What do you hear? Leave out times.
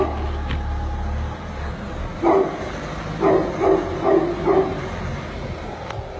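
A dog barking.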